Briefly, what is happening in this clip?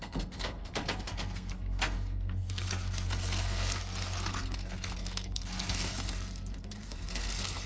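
A door pulled open.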